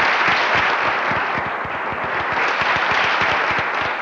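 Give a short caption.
Audience applauding, the clapping swelling and easing in waves.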